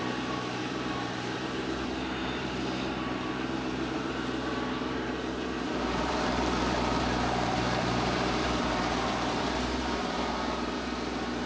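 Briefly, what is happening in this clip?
Diesel engine of a TYM compact tractor running steadily, driving a Woodland Mills WG24 PTO stump grinder whose spinning cutter wheel grinds into a stump and dirt.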